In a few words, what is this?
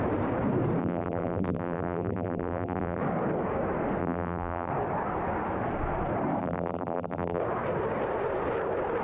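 jet engine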